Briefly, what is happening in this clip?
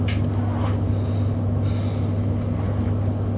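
Cabin noise of an electric passenger train under way, heard from inside the carriage: a steady low hum with scattered sharp clicks.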